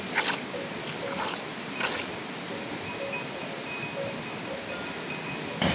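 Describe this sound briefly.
A sheep being milked by hand.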